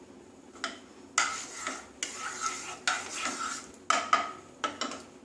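A wooden spatula is scraped and stirred around a non-stick kadai of hot oil. It makes a run of scrapes that starts about half a second in and stops near the end.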